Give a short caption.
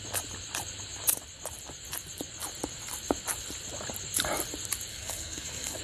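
Close-up eating sounds: wet squishing of curry-soaked turmeric rice squeezed by hand, with chewing and lip smacks coming as irregular sharp clicks and squelches. A steady high-pitched shrill tone runs behind them.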